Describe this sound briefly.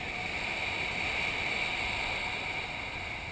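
Ocean surf breaking and washing up a sandy beach, heard faintly.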